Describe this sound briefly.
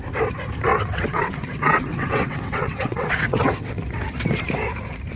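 Brittany puppy and a large white dog play-wrestling: quick, irregular dog panting with scattered clicks and scuffles of paws on tile.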